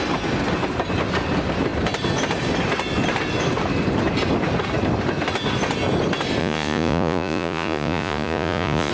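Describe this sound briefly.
Freight train's tank cars and steel-coil cars rolling past close by, with a steady rumble and the wheels clicking over the rail joints.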